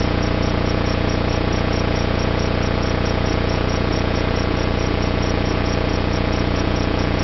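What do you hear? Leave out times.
A steady hum with a buzz over it, many held tones that never change.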